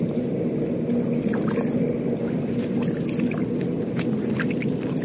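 Hands digging and splashing in shallow muddy paddy water to turn up bait, with a handful of small splashes and squelches, over a steady low hum.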